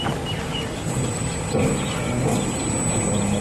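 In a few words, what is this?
ambience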